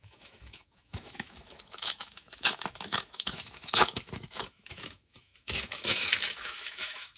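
Plastic cello wrapper of a trading-card pack crinkling and tearing as it is ripped open by hand, in two spells of quick crackling.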